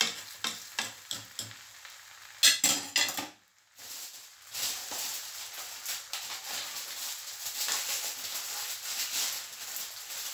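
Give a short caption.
Egg-and-vegetable mixture sizzling in a non-stick frying pan on top of a paratha.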